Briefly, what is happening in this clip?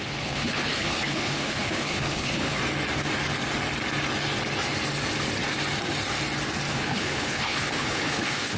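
Chopped onions and chicken pieces sizzling in hot oil in a stainless steel pot as the onions brown.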